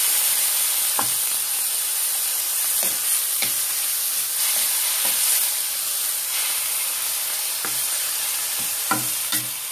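Vegetables sizzling as they stir-fry in a wok, with a wooden spatula stirring them and knocking against the pan several times, most sharply near the end.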